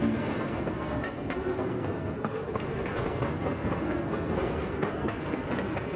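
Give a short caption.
Freight cars of a passing CSX train rolling by close at hand: a steady noise of steel wheels on rail, with scattered clicks.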